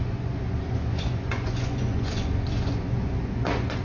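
Light metallic clicks and clinks of small hand tools and metal parts being handled on a workbench, a handful of them scattered through, the sharpest near the end, over a steady low hum.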